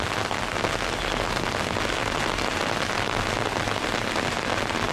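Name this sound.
rain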